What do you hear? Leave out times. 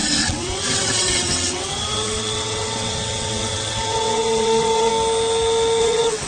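Black+Decker rotary tool with a sanding drum on its flexible shaft, sanding wood: a steady whine whose pitch sags and wavers under the load, with a scratchy sanding noise.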